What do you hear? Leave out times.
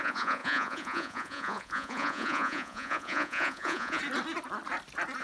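A flock of 40-day-old ducks quacking without pause, many short calls overlapping into a continuous chatter.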